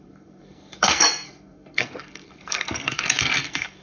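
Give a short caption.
Ice cubes dropped into a NutriBullet's plastic blender cup.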